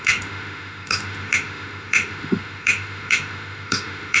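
A recording of sharp clicks played back: eight separate clicks at irregular intervals, about half a second to a second apart.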